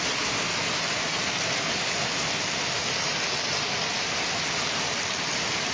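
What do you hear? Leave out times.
Heavy rain falling steadily: a dense, even hiss of downpour.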